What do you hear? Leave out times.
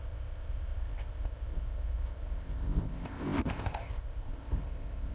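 Lada Niva's four-cylinder engine, heard from inside the cabin, revving up and down over and over as it crawls off-road.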